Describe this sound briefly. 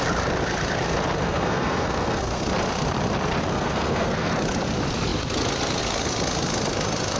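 Racing kart engine running hard through corners and straights, heard from on board with wind buffeting the microphone. The driver says this engine was well down on power.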